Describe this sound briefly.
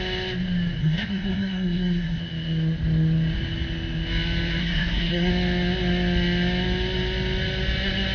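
Spec Racer Ford SRF3 race car's engine heard from the open cockpit under hard acceleration.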